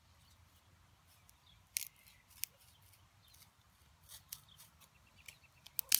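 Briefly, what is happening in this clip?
Dry wooden clicks and scrapes of a hand-drill spindle and tree-root hearth board being handled and set in place.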